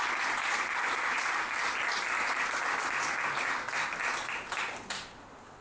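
A small audience applauding, the claps thinning out and dying away about five seconds in.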